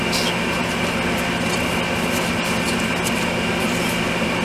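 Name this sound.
power sander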